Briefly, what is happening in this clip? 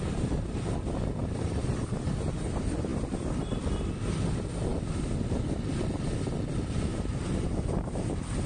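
Steady wind noise on the microphone of a moving motorcycle, with the bike's engine running underneath.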